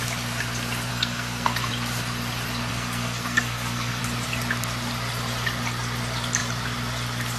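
Aquarium filter running: a steady low electric hum under trickling, splashing water, with scattered small drips and bubble pops throughout.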